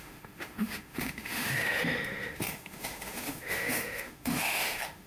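Polystyrene foam packing insert rubbing and squeaking as a round magnet with a steel eyebolt is handled in it, in two stretches, with a few sharp clicks and knocks of the metal between them.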